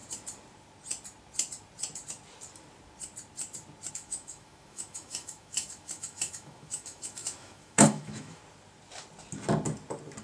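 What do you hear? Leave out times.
Grooming shears snipping a poodle's coat.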